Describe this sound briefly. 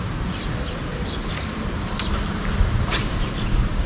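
Small birds chirping here and there over a low steady rumble.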